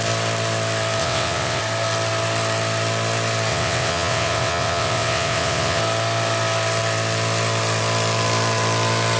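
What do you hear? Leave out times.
Petrol brush cutter with a line-trimmer head running steadily at a constant speed while it cuts grass.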